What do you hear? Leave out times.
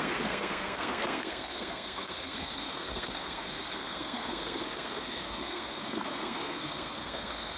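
Fast river water rushing steadily through a shallow riffle, a continuous noisy rush without pauses.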